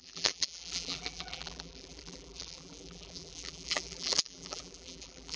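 Pet skunk chewing and gnawing chicken thighs: a steady string of small wet clicks and crunches, with a few louder sharp knocks near the start and again about three and a half seconds in.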